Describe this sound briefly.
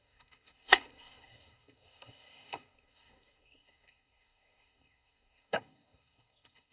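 A large kitchen knife cutting raw potatoes in half and striking a wooden cutting board.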